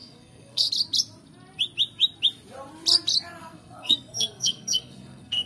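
Male Van Hasselt's sunbird (kolibri ninja) singing: quick runs of sharp, high chirps that fall in pitch, several notes in a row, with fainter lower warbling notes between the runs.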